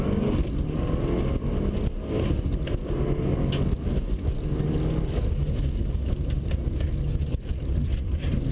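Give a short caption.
Mitsubishi Lancer Evo 5's turbocharged 2.0-litre four-cylinder engine heard from inside the cabin, under hard acceleration. Its pitch climbs sharply several times as it revs up through the gears, over a steady low rumble of road noise.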